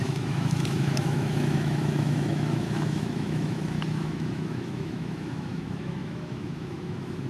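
A motor vehicle engine running with a steady low hum that eases off about halfway through.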